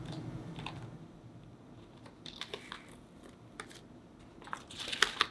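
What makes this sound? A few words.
baking paper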